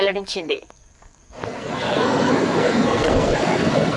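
Floodwater rushing along a flooded street: a steady rush of moving water that fades in about one and a half seconds in, after a few words of narration.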